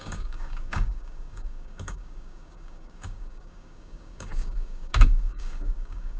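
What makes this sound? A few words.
computer mouse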